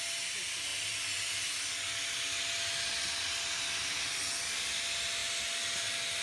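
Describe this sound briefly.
Angle grinder running steadily as its disc cuts the car's plastic undertray.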